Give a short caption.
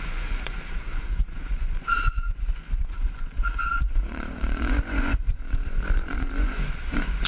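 Off-road motorized vehicle's engine running and revving up and down continuously while riding over rough dirt trail, with clattering and scraping and several sharp clicks over heavy low wind rumble on the microphone.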